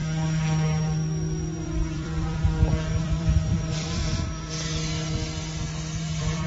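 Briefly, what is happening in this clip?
Electric radio-controlled helicopter in flight: its rotor and motor make a steady low hum with a ladder of higher overtones.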